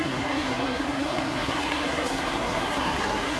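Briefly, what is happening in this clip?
Heavy diesel dump truck engine running close by, loud and steady, with a constant low hum through it.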